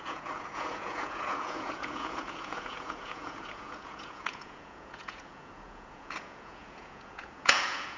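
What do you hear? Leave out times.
A pencil being turned in a small plastic manual pencil sharpener.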